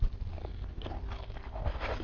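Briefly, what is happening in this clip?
A person chewing food close to the microphone, with many short, crisp clicks and crunches of the bites.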